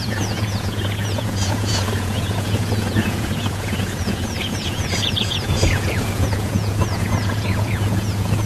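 African wild dogs twittering: faint, high, falling chirps repeated in quick irregular runs, over a low steady hum.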